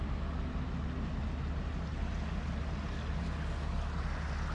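Steady rush of a river running high in flood after days of rain, over a steady low rumble. It cuts off abruptly near the end.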